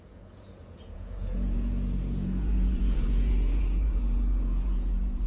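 Low engine rumble with a steady hum, coming up about a second in and staying loud.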